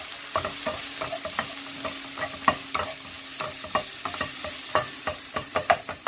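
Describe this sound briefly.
Chopped green onion and minced garlic sizzling in a wok, stirred with a wooden spatula that scrapes and knocks against the pan many times. The knocks come thick and fast late on.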